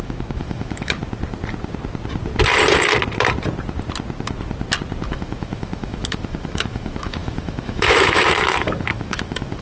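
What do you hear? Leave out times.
Rifle cartridges being pressed one at a time into an AR-15 magazine: a sparse series of small metallic clicks.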